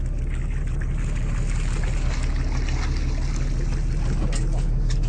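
A boat's engine running steadily, with water splashing as a hooked cod thrashes at the surface and is lifted out on the line.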